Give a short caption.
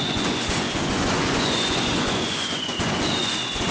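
Mascletà firecrackers and aerial salutes going off in a loud, dense, near-continuous barrage of bangs.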